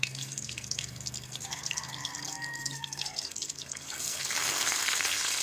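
Hot cooking oil sizzling and crackling in a frying pan as pieces of suman (sticky rice cake) are laid into it. The sizzle swells much louder a little past three and a half seconds in, as another piece goes into the oil.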